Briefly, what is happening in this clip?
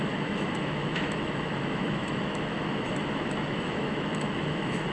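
Steady hiss and hum of background room noise on the microphone, with a few short, faint clicks of a computer mouse.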